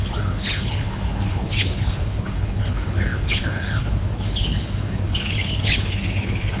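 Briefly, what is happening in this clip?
Wild birds calling faintly in the bush.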